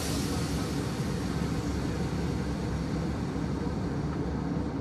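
Steady cabin noise of a jet airliner in flight: an even rush of engine and airflow noise, heaviest in the low end.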